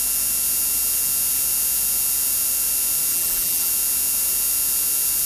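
Steady hiss with a low hum and a few faint thin whine tones: the noise of an analogue videotape soundtrack with no programme on it.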